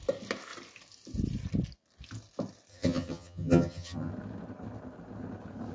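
A metal spoon scraping and knocking against a steel pot as pieces of mutton curry are stirred, in short choppy bits with abrupt breaks. About four seconds in, this gives way to a steady bubbling of the curry simmering in the covered pot.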